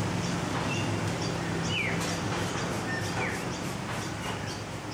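Small birds chirping, short falling chirps about once a second, over a steady low hum. The whole sound fades out toward the end.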